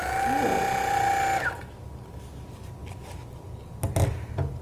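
Theragun PRO massage gun switched on: its motor spins up with a rising whine, runs steadily for about two seconds, then winds down. A few light knocks follow near the end as the gun is set down on a table.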